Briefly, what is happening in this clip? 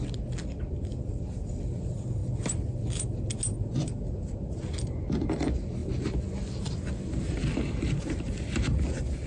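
Metal strain-relief cord grip fitting and its locknut clinking and scraping as they are handled and pushed into a plastic tool housing: scattered light metallic clicks.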